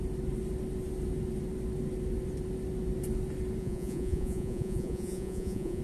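Airbus A320neo's Pratt & Whitney geared turbofan engines at low taxi power, heard from inside the cabin beside the wing: a steady low rumble with one held hum over it.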